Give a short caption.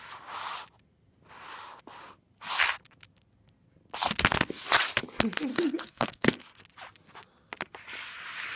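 Handling noise on the recording phone: a run of short scratchy rubbing sounds against the microphone.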